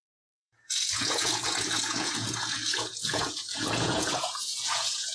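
Kitchen tap running hard into a stainless steel sink, water splashing over the dishes being rinsed under it. It starts suddenly about a second in.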